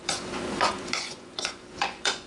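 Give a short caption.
Metal spoon stirring ground roasted peanuts and fish sauce in a ceramic bowl: repeated clinks and scrapes against the bowl.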